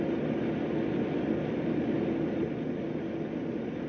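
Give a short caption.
Steady low mechanical hum.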